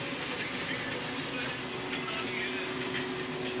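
Case IH 1620 Axial-Flow combine running, heard from inside the cab: a steady mechanical rattle and drone, with a steady whine coming in about halfway through.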